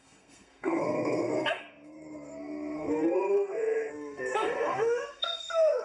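Adult Alaskan Malamute grumbling and 'talking' in drawn-out, rising and falling woo-woo moans at a pestering puppy, after a short harsh bark-like outburst about half a second in. It ends on a falling glide.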